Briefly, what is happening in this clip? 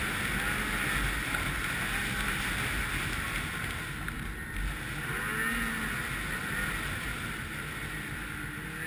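Ski-Doo 800 two-stroke snowmobile engine running at speed along a trail, its pitch rising and falling with the throttle, with wind noise on the microphone.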